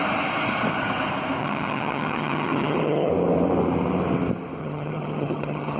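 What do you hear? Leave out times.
New Holland T7 tractor running with a New Holland BigBaler large square baler working behind it, a steady mechanical running noise of engine and baler.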